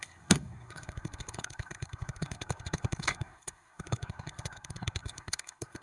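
Hand tool knocking and scraping at the rotten plywood core of a fiberglass boat transom: two sharp knocks, then quick runs of irregular crackling clicks as the rotted wood breaks away.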